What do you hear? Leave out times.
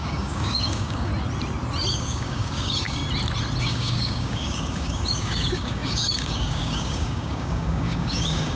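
Small birds chirping, many short calls scattered throughout, over a steady low background rumble.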